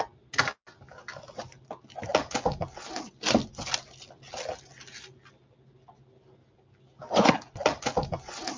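A cardboard baseball card blaster box being torn open by hand, with irregular crinkling and tearing of the packaging. It stops for about two seconds midway, then starts again.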